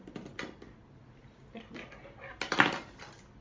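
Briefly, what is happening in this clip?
Scissors snipping through sections of long hair: a few soft clicks.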